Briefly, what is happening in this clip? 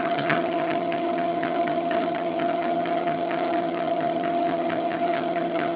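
Electric treadmill running.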